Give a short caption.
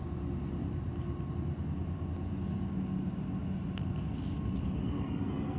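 Diesel engines of a four-unit set of 82 class diesel-electric locomotives (EMD 710-series two-stroke V12s) running as the locomotives pass close by at the head of a coal train: a steady low drone of layered engine tones.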